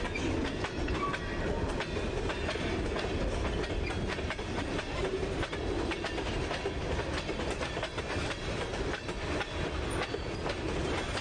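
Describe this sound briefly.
Freight train's boxcars and tank cars rolling past close by: a steady rumble of steel wheels on the rails with a constant run of clicking.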